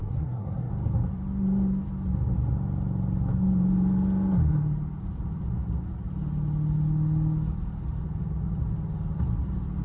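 Dodge Charger Scat Pack's 392 HEMI V8 with catless mid-pipes droning loudly through the exhaust, heard from inside the cabin while driving. Its pitch steps down about halfway through, then climbs a little again near the end.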